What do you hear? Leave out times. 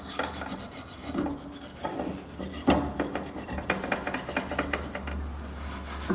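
Hand wire brush scrubbed back and forth over the rusty steel blade of a kukri, scraping off loose rust in rapid, uneven strokes.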